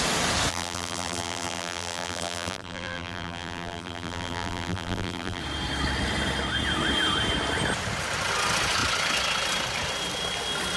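An army jeep's engine running as it drives through a shallow stream, with a loud rush of splashing water, cut off abruptly about two and a half seconds in. After that, vehicle engines hum more quietly, and a fast up-and-down siren wail sounds briefly around the middle.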